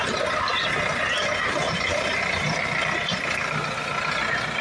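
Sonalika DI 55 tractor's diesel engine running steadily under load as it pulls a two-bottom reversible mouldboard plough through the soil, with a brief drop-out near the end.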